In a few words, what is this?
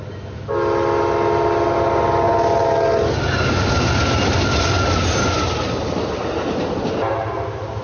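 train horn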